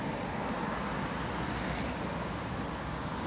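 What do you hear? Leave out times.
Steady highway traffic, with cars, trucks and buses passing and their engines and tyres making a constant rushing noise.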